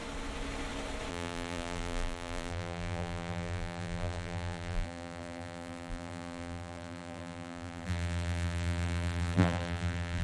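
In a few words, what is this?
backhoe engine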